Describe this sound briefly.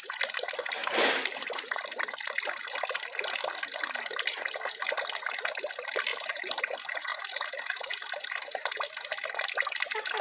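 Steady trickling of running water.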